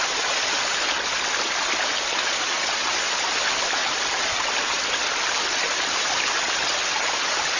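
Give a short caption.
Steady rush of flowing stream water, an even hiss with no breaks.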